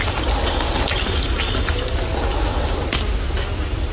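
Steady, high-pitched insect chorus in forest. A few faint clicks come about a second in, and one sharp click just after three seconds.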